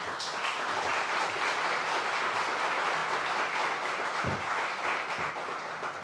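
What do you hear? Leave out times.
Audience applauding.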